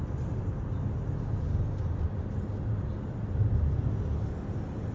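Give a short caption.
Car driving on a freeway, heard from inside the cabin.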